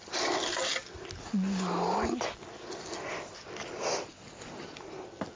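Hands digging and scraping through dry, loose soil to uncover potatoes, in repeated bursts of scraping and crumbling earth. A short low humming tone sounds about one and a half seconds in.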